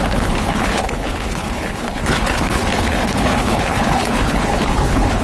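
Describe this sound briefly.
Double-stack intermodal cars of a CSX freight train rolling past on the rails, a steady rumble, with rain falling.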